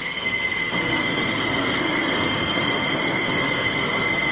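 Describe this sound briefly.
F-16 fighter jet taxiing, its turbofan engine giving a steady high-pitched whine over a rushing jet noise.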